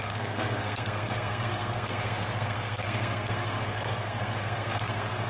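Origami paper being folded and creased by hand: scattered light crinkles and ticks, with a short rustle about two seconds in, over a steady low hum.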